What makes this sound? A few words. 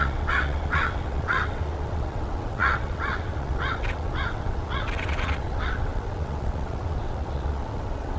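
bird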